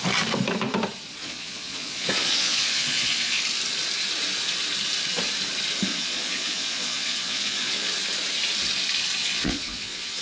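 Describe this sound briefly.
Kitchen faucet running a steady stream of water into the sink.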